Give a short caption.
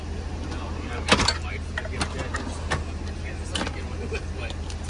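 A steady low engine hum, like a vehicle idling, under faint voices.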